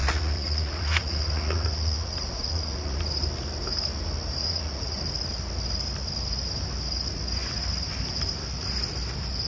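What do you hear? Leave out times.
Crickets chirring in a steady, unbroken high-pitched trill.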